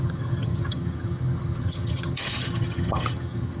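Aluminium vial seal and rubber stopper being worked off a glass vial by hand: a few faint clicks, a brief scratchy metallic rattle about halfway through, then a short rising squeak as the rubber stopper comes out of the glass neck.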